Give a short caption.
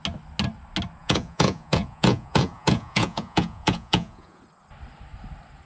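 Hand tool working sheet-metal valley flashing.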